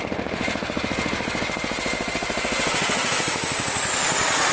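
Boeing CH-47 Chinook tandem-rotor helicopter flying low overhead, its rotors beating rapidly. It grows louder as it comes over, and a high whine drops in pitch as it passes.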